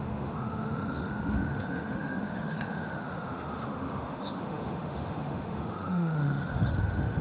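Emergency-vehicle siren wailing, a slow rise and fall of pitch that starts again about five and a half seconds in, over a steady outdoor background hiss.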